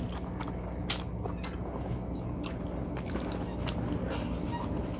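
Two people eating lobster at a table: chewing and biting sounds, with scattered sharp clicks and taps, over a steady low hum.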